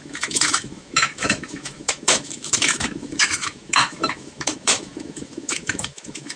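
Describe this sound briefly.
Eggs being cracked open with a metal knife blade over a plastic bowl: many sharp, irregular taps and cracks of the blade on the shells as one egg after another is broken.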